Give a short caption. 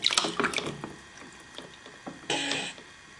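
Water splashing in a plastic baby bathtub.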